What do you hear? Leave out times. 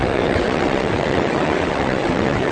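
Ocean surf breaking and washing up a sandy beach: a steady, even rush of water.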